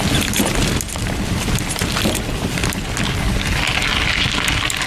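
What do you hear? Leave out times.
Mountain bike rolling fast along a dirt and grass singletrack: tyres crunching on the trail and the bike rattling with frequent sharp clicks over a steady low rumble.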